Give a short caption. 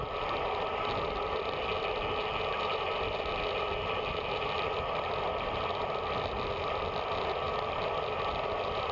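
Steady, loud wind and road noise picked up by a handlebar-mounted GoPro inside its housing, on a road bike riding at speed.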